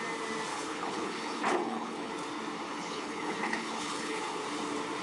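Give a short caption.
Hydraulic excavator's engine running steadily as its bucket digs through soil and cassava plants. Sharp cracks of snapping stems and roots come several times.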